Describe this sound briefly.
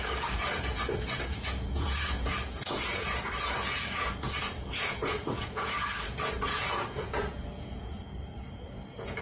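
Wooden spatula scraping and stirring butter and flour in a nonstick frying pan, mixing a roux for white sauce.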